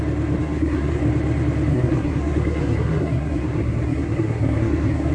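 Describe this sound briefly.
Inboard engine of a wooden river boat running steadily under way, a constant drone with a steady hum.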